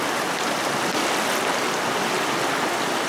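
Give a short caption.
Steady rush of a fast-flowing, flood-swollen muddy river.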